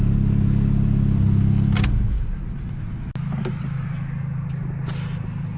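Turbocharged single-cam Honda D16 four-cylinder engine idling steadily. About one and a half seconds in there is a click, and after it the idle is heard more quietly, as if from outside the car.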